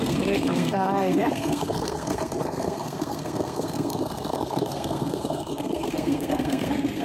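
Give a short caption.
Water running steadily into a bucket as clothes are put to soak.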